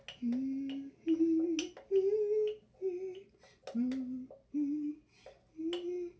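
A girl humming a slow tune of about eight held notes, with a spoon clicking against the bowl between them as she stirs a cornstarch and dish-soap slime mixture.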